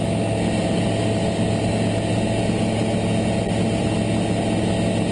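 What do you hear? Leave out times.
Aeroprakt A22LS light aircraft's Rotax 912 flat-four engine and propeller running steadily through lift-off and the climb, heard from inside the cockpit.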